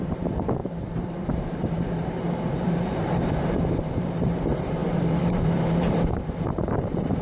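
A moving train heard from on board: the rumble of wheels on rail with scattered clicks, and a steady hum that cuts off suddenly about five and a half seconds in.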